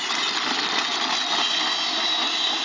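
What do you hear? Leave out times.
Peg Perego Rodeo children's electric ride-on jeep driving at full power: a steady high whine from its electric motors and gearboxes over the noise of its plastic wheels on the road.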